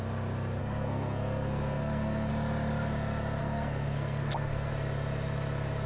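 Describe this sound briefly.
Engine of an off-road buggy running steadily under way.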